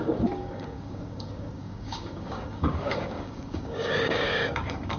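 A new spin-on oil filter being turned onto a motorcycle engine by hand: faint scattered clicks and rubbing, with a brief rustle about four seconds in.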